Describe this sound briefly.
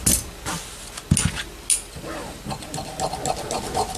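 Fusible interfacing rustling as it is laid over cut fabric collar pieces and smoothed by hand.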